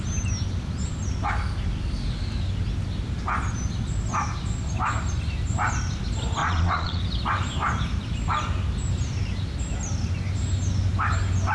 Soundscapes > Nature
Spring morning yard plane clipping weeds MKH416 x 2 4 24 2025 mix 2
A comforting soundscape of a small town in Illinois during spring when the birds are very busy establishing territories. This soundscape also features the slow, easy droning of several private airplanes flying lazy ovals in the blue warm sky. My neighbor also can be heard trimming hedges and cutting old, dry flower stalks. Enjoy, and I hope this recording takes you to a peaceful place of your home. Recorded on a Friday afternoon, April 25, 2025. Equipment: Recorder: Marantz PMD 661 Microphones: Two Sennheiser MKH 416 microphones arranged in ORTF configuration on a stand two feet above the ground.